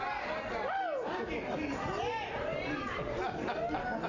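Speech only: a man preaching loudly into a hand-held microphone in a large hall, with other voices in the room.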